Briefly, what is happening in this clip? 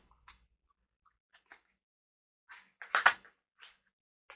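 Rigid plastic packaging trays being handled, giving scattered sharp clicks and crinkles.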